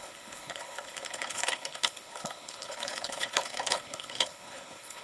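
A hand screwdriver driving a screw through a rubber support foot into a plastic speaker housing: a quick, irregular run of small clicks that stops about five seconds in.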